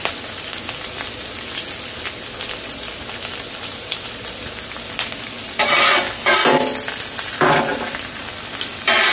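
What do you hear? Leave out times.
Bacon sizzling on a Blackstone flat-top griddle: a steady crackle with frequent small pops of spitting fat.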